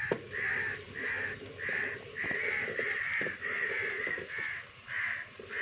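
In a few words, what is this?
crow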